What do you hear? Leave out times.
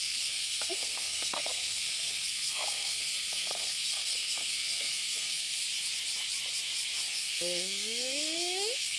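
Chorus of cicadas: a dense, steady, high buzzing hiss with a fast flutter.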